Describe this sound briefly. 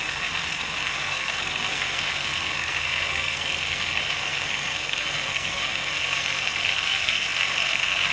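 A machine running steadily, an even hum and hiss that does not change.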